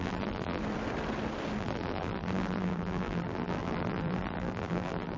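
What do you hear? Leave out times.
Caterham Seven race car's four-cylinder engine heard from inside the cockpit, accelerating hard out of a slow corner.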